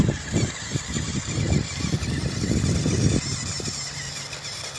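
RC monster truck driving over loose wood chips and churned soil: a whining motor with irregular crunching and rumbling from the tyres, easing off a little after about three seconds.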